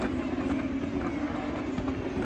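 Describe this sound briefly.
Formula 2 cars' turbocharged V6 engines running on the circuit as the field comes past, a loud, steady drone.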